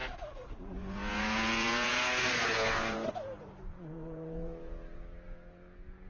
Subaru Impreza STI near drive around to the right
impreza, near, Subaru